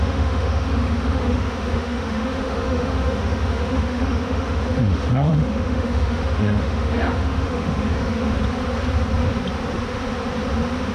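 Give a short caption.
Dense, steady buzzing of a honeybee swarm of tens of thousands of bees close around the microphone, with single bees passing close now and then as short rises and falls in pitch.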